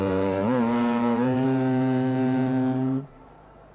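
A man singing in Carnatic style into a microphone, holding one long vowel note that bends briefly in pitch about a second in and then stops just after three seconds in, leaving a faint steady background hum.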